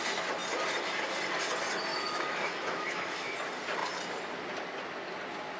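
Hitachi 210 crawler excavator moving over concrete demolition rubble: steel tracks and bucket clanking, scraping and briefly squealing over the steady diesel engine. The clatter eases about four seconds in.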